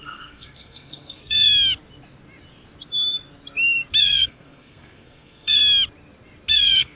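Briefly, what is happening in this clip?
Songbirds calling.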